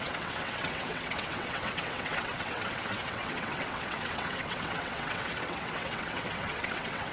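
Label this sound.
pouring water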